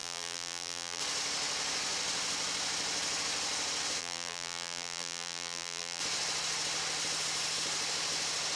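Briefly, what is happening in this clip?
Large band sawmill running with its blade cutting lengthwise through a big squared timber: a loud, steady machine hum with a hiss of the blade in the wood.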